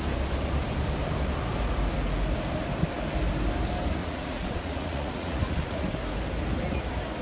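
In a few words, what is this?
traffic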